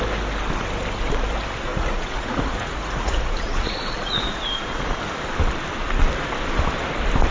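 A shallow river running steadily over stones, a continuous rushing of water, with a few soft footsteps on a concrete path.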